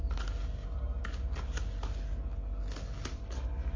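About half a dozen sharp, crisp crunches, spread unevenly, from raw bilimbi (belimbing wuluh) fruit with coarse salt being bitten and chewed.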